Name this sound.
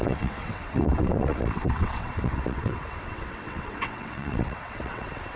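car tailgate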